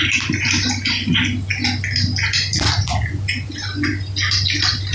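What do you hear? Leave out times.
Cat biting and chewing raw meat held out by hand: quick, irregular wet clicks and smacks.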